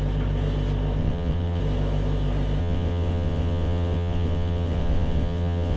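Steady low electrical hum and faint hiss of room tone, unchanging, with no distinct sounds.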